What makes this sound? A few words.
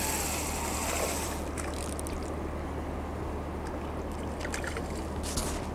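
water splash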